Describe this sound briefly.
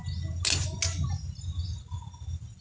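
Bonsai trimming scissors snipping.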